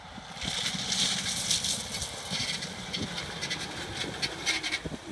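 Chevrolet Astro van's 4.3 L V6 pulling up a steep gravel slope, with a loud, rough, high-pitched rubbing scrape from the engine bay that swells in about half a second in and comes in irregular pulses: a linkage bar rubbing on the main pulley because of worn-out motor mounts.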